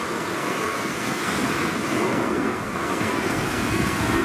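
CFM56 turbofan engines of a Boeing 737-800 at climb thrust just after takeoff: a steady rushing jet roar that grows slightly louder.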